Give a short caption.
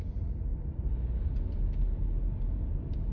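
Cabin sound of a Hyundai Sonata Hybrid driving slowly.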